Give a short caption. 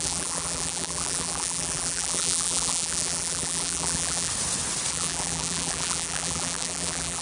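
Food sizzling as it cooks over an open fire.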